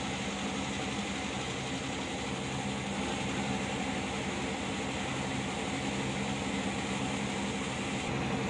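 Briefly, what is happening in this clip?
Vertical band sawmill running, its blade cutting lengthwise through a large log: a steady machine drone under the hiss of the cut.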